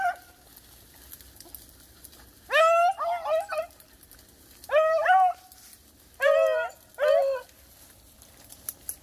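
Rabbit-hunting beagle giving short, high yelps, about seven in all, mostly in quick pairs.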